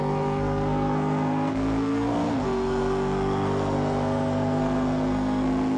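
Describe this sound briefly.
Custom 1966 Chevelle drag car's engine on a full-throttle drag-strip pass.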